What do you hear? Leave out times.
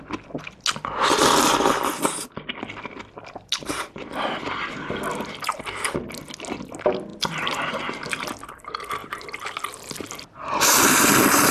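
Close-miked eating of soupy instant ramyeon: several long, loud noodle slurps.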